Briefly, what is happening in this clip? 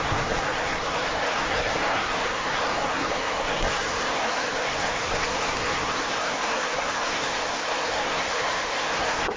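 Shallow rocky stream running steadily over river stones, with a few sharp knocks scattered through.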